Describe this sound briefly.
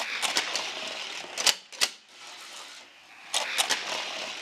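Two die-cast Hot Wheels cars race round and round an orange plastic track.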